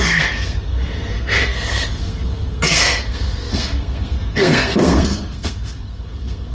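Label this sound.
breathing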